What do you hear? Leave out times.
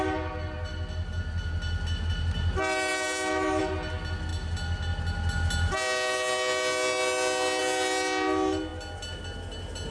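EMD GP30 diesel locomotive approaching with a low engine rumble.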